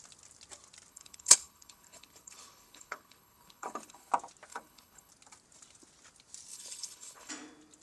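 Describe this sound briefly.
Scattered clicks and knocks.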